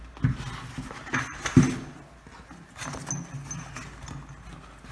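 Cardboard box of rifle cartridges being handled on a tabletop: a few light knocks and scuffs as it is lifted, tilted and set down.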